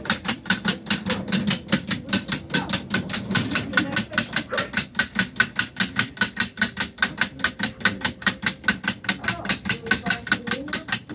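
A 3D-printed PLA watch lever escapement ticking. The escape wheel's plastic teeth click against the pallet fork in a rapid, even beat of about five ticks a second as the balance wheel swings back and forth.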